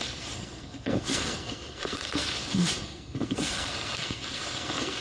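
Pepper plants rustling as ripe peppers are picked by hand, with a few sharp snaps; the loudest come just after the start and a little past two seconds in.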